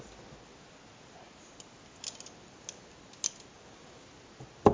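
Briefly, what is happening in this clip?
Scattered sharp metal clicks and clacks of stainless-steel-handled Benchmade balisong knives being handled and opened, with a few heavier knocks as they are set down on a wooden table.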